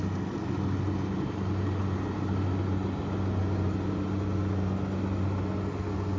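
Kubota DC60 rice combine harvester running steadily under load as it cuts and threshes rice, its diesel engine giving an even, unbroken hum.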